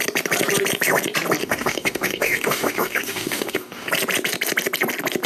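Rapid, irregular crackling made of dense clicks, which dips briefly a little past the middle and cuts off abruptly near the end.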